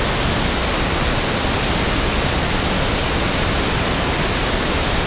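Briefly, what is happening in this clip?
Steady, even hiss with no other clear sound.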